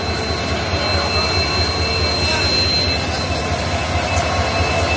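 WDP4D diesel-electric locomotive's 16-cylinder two-stroke EMD engine running, a steady low drone with a thin, steady high whine above it.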